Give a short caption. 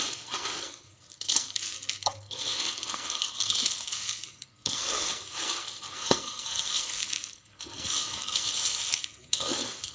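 Dried onion and spice vadiyam mixture being mixed into onion juice in a bowl: uneven bursts of wet, crackly mixing noise with a few sharp clicks.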